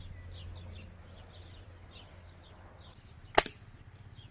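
A single sharp rifle shot about three and a half seconds in, fired at a bottle target, over birds chirping steadily in the background.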